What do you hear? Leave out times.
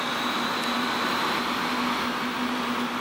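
A 2TE25KM twin-section diesel locomotive approaching and running past with a train of enclosed car-carrier wagons.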